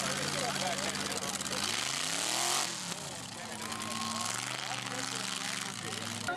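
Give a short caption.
Lifted mud-bog vehicle's engine running steadily.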